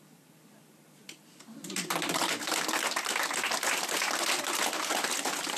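An audience of young children clapping: applause breaks out about two seconds in, runs thick and fast, and dies away shortly before the end.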